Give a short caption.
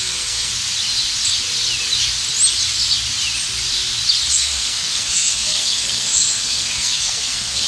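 A chorus of small songbirds chirping and twittering, many short overlapping calls coming steadily, with a few louder, nearer chirps standing out.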